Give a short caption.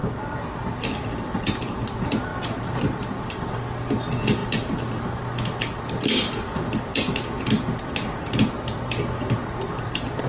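Small metallic clicks and ticks of lever-lock picking tools working in the keyway of a five-lever mortice lock, scattered and irregular.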